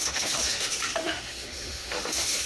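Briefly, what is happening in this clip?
Empty aluminium cans and plastic bottles clinking and clattering against one another in irregular knocks as they are handled out of bags for deposit return.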